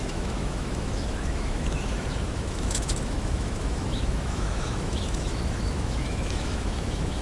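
Steady outdoor background noise with a few faint, short bird chirps and a single brief click about two and a half seconds in.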